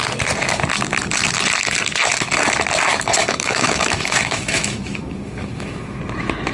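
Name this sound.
foil wrapper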